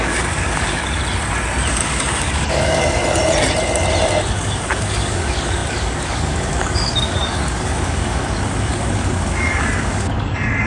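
Countertop blender running at full speed, grinding soaked dried red chillies, coconut, garlic and whole spices with a little water into a wet masala paste. It runs steadily and its motor cuts off near the end.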